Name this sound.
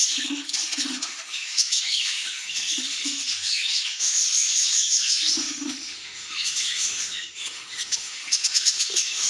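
budgie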